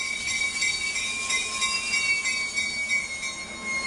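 Commuter train cars rolling along a station platform, the wheels giving a steady high-pitched squeal.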